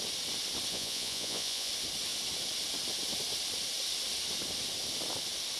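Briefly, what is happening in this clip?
Steady hiss of a waterfall pouring onto rocks, with a few short louder moments.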